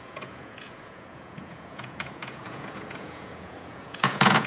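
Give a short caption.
Scattered small clicks and metal clinks of hands, a precision screwdriver and small screws working on a mini PC's metal chassis and internal bracket.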